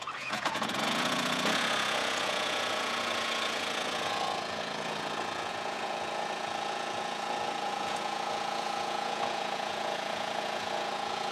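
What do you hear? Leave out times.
Small portable inverter generator starting.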